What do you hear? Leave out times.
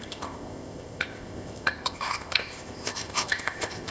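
Cooking sounds at a nonstick frying pan: a spoon stirring tteokbokki sauce and clinking against the pan.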